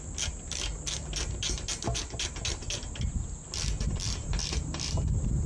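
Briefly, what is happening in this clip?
Hand socket ratchet clicking in quick runs of strokes with short pauses, tightening a bolt into a spring nut in steel strut channel.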